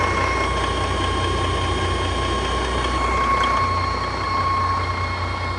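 Detroit Diesel DD16 15.6-litre inline-six diesel engine idling steadily on a run stand, with a steady high whine over the low rumble.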